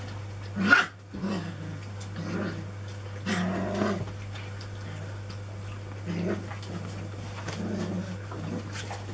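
Four-week-old Anglo Wulfdog puppies growling in play while chewing and tugging at toys. The growls come in short bursts every second or two, and the loudest is about half a second in.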